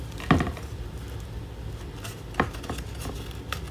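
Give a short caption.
Thick, layered pages of a handmade mixed-media art journal being turned by hand, the paper, lace and burlap rustling and crinkling in patches. A few sharp taps or clicks stand out.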